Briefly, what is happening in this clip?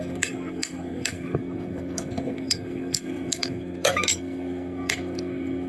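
Hammer blows on an old cast-iron truck brake drum, breaking it apart.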